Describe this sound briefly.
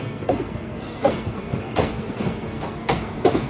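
Steel wheels of an Indian Railways sleeper coach clattering over rail joints.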